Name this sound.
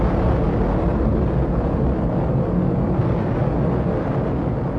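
explosion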